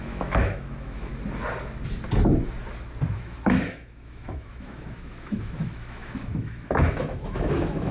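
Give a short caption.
Concrete weight blocks set down one at a time onto wooden press boards, giving about seven dull knocks at uneven intervals, with the clatter of the blocks being shifted between them.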